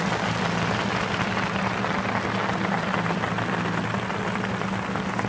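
Large crowd applauding, a dense steady clatter of many hands, with a low steady hum beneath it.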